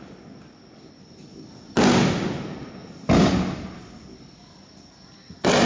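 Aerial fireworks bursting overhead. There are three sharp bangs, the first about two seconds in, the next just over a second later and the last near the end, each trailing off over about a second.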